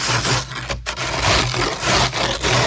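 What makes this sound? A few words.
snow shovel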